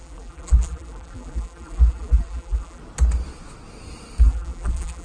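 Irregular soft thumps and light clicks of hands handling things on a tabletop, about eight over several seconds, with a faint brief rustle about two thirds through.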